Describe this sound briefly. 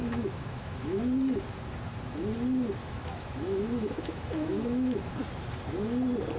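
Domestic pigeons cooing.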